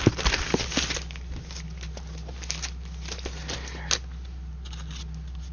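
Cardboard and paper packaging rustling and crinkling as it is handled, dying away after about a second. Then a quiet stretch with a steady low hum and a single sharp click about four seconds in.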